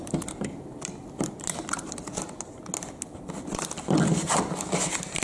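Utility knife blade slicing through a stiff plastic clamshell blister pack, with irregular clicks and crackles of the plastic. Near the end a louder crackling comes as the plastic is pulled apart by hand.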